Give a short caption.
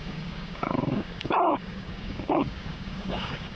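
Border terrier barking: about five short, sharp barks at irregular intervals. It is recorded on an old phone's microphone, with a steady low hum behind.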